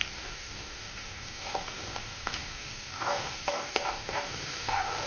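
Chopped garlic and ginger strips sizzling quietly in hot oil in a small wok. A wooden spoon clicks against the pan, and from about halfway it scrapes as the garlic is stirred through.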